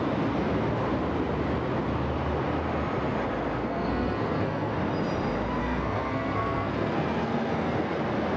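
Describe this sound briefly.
Loud, steady rushing and rumbling noise.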